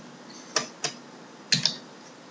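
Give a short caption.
Computer keyboard being typed on, with some clicks, in short irregular spurts.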